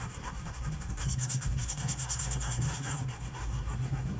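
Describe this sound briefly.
Felt tip of a Sharpie Cosmic Color permanent marker rubbing back and forth on paper as a shape is filled in with colour. The stroking goes on steadily, with a few short breaks.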